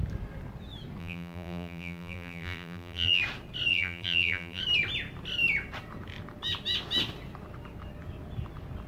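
Birds chirping: a run of about six short, falling calls about half a second apart, then a quick group of three calls, with fainter chirps around them.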